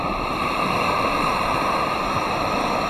LAiguillon-sur-Mer, France - Like a child, listen to the sea into a shell
The sea, listened into a sea snail.